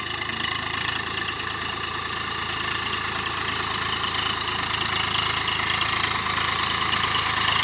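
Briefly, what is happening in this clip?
Swaraj 855 FE tractor's three-cylinder diesel engine running steadily under load as the tractor drives through the field, growing louder as it comes closer.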